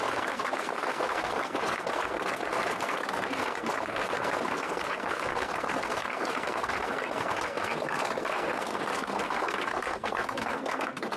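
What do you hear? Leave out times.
Audience applauding.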